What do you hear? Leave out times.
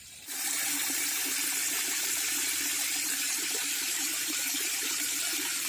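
Water pouring from a tap into a plastic bucket.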